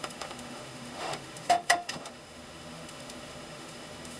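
Bread frying in bacon grease in a cast-iron pan: a faint crackling sizzle, with a few sharp knocks a little under two seconds in.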